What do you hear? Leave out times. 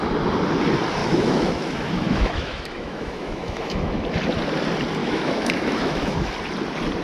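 Small waves washing up onto a sandy shore, with wind buffeting the microphone.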